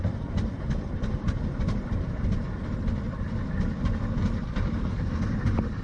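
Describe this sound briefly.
Antique steel-wheeled tractor driving past, its engine running steadily with a low pulsing beat and repeated clicks from the machine.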